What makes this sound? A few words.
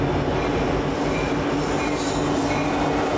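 freight train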